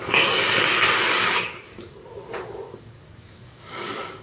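A long draw on a vape: a steady airy hiss through the atomizer for about a second and a half, then, near the end, a soft short breath out as the vapor is exhaled.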